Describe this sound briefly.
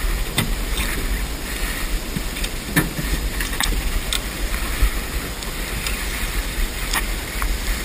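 Low wind-and-water rumble around a small boat, broken by scattered sharp knocks and clicks as a landing net and gear are handled against the boat's gunwale.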